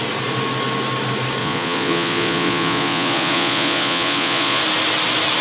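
A 2x72 belt grinder runs in reverse, its motor powered by a KBAC-27 variable-speed drive, with the sanding belt hissing steadily. About one and a half seconds in, while the drive's speed knob is being turned, the motor's note changes and the sound grows a little louder.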